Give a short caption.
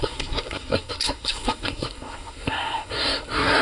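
Close-miked eating.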